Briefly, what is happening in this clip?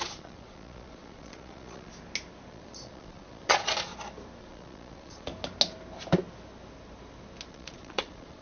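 Kitchen handling sounds while dry ingredients are measured into a stainless steel mixing bowl: rustling of packaging and powder, and a scattering of sharp clicks and knocks at irregular intervals, over a steady low hum.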